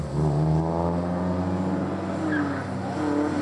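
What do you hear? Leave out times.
Opel Kadett C race car's engine revving up and down over and over as it drifts through the corners, with tyres skidding on the wet track.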